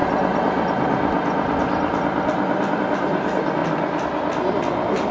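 Radio-controlled model Scania heavy-haul truck with a low-loader trailer driving slowly, giving a steady engine-like drone. From about four and a half seconds in come light, regular clicks, about three a second.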